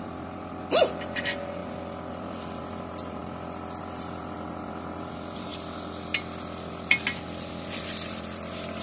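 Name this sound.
air ratchet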